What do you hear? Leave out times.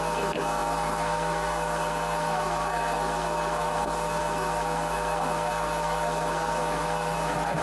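Steady electrical mains hum, a constant low buzz.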